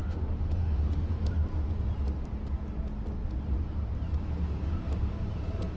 flagpole lanyard and iron work in wind ... xlr sass to zoom h5 ... bird calls from ... starling ... jackdaw ... herring gull ... oystercatcher ... lesser black-backed gull ... unedited extended recording ...